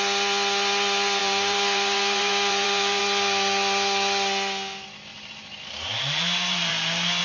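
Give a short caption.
Stihl MS 291 two-stroke chainsaw with a ripping chain, held at full throttle and cutting lengthwise through a log in an edging mill, its engine note steady under load.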